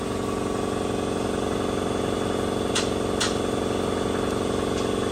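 An engine idling steadily, with two light clicks a little past halfway through.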